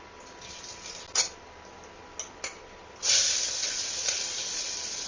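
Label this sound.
frying food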